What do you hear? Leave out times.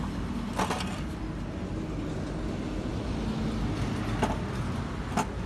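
A few sharp metallic clicks and knocks from a small Kubota gasoline engine being handled and opened up for inspection, over a steady low rumble.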